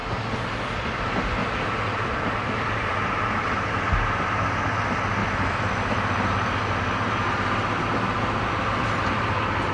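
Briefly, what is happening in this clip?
A DE15 diesel locomotive hauling trolley-train coaches, passing by.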